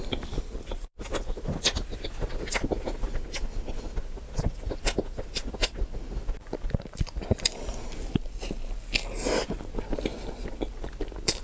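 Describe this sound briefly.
Close-miked chewing and mouth sounds of someone eating a soft matcha towel-roll crepe cake filled with cream and red beans, with many small wet clicks and smacks.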